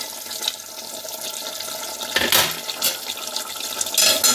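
A utensil knocking sharply against a cooking pot, once about halfway through and again in a quick cluster near the end, over a low, steady, watery hiss of chicken curry simmering in its own juices.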